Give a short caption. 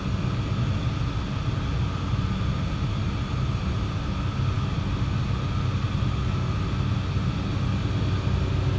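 Cessna 208 Caravan's single Pratt & Whitney PT6A turboprop engine and propeller running steadily in flight, heard from inside the cockpit: an even low drone with a constant whine above it.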